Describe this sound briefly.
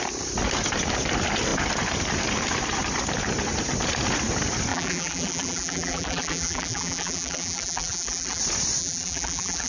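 2022 YT Capra full-suspension mountain bike descending a rocky dirt downhill trail: tyres crunching over dirt and rock with the frame and parts rattling.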